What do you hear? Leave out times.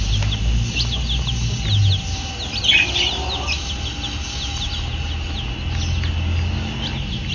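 A brood of chicks peeping.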